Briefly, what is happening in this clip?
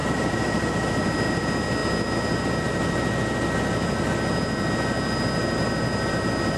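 Bell 206 JetRanger helicopter in flight, heard from inside the cabin: the steady whine of its Allison 250 turboshaft, several high tones held throughout, over a constant wash of rotor and airflow noise.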